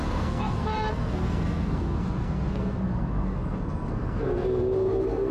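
Steady road traffic running close by, with a short car horn toot about half a second in and a longer, lower horn tone near the end.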